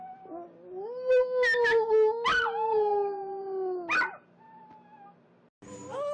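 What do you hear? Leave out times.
Long-haired dachshund puppy howling.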